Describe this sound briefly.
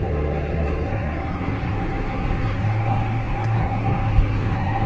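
Tractor engine running steadily, heard from inside the cab while pulling a grain drill through the field.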